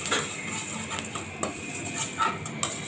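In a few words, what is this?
spatula stirring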